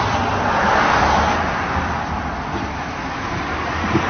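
Road traffic passing close by: the noise of a vehicle swells and fades about a second in, over a low steady rumble.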